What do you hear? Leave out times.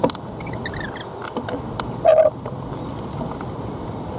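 Rainbow lorikeets feeding at a wooden seed tray: scattered light clicks and taps of beaks and feet on seeds and wood.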